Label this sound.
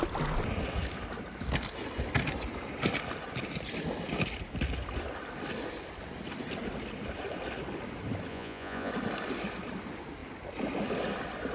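waves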